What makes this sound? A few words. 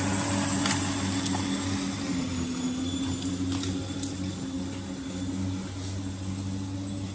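lawn mower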